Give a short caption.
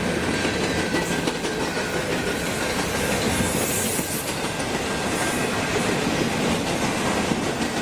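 Freight cars of a mixed manifest train rolling past at speed: the steady noise of steel wheels on the rails, with a faint steady high tone running through it.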